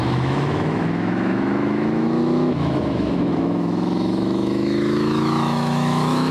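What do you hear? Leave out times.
Cars accelerating past one after another, their engines rising in pitch through each gear and dropping at every upshift.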